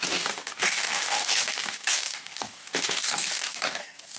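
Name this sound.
foil packaging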